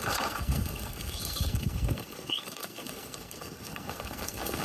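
A bird calling a few short rising chirps, over low rumbling noise in the first half.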